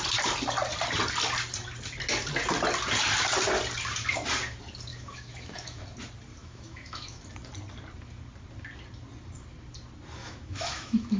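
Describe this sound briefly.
Bathwater sloshing and splashing as a golden retriever puppy paddles and turns circles in a full bathtub.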